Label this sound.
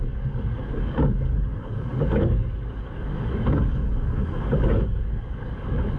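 rowing boat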